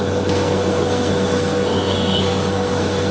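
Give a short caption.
Steady background hum and hiss of room noise.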